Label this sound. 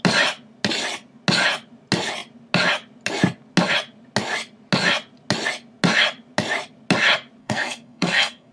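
knife sharpener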